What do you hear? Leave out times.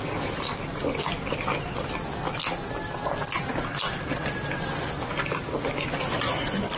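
A person chewing mouthfuls of semur jengkol, jengkol beans stewed in sweet soy sauce, with irregular wet mouth clicks and smacks.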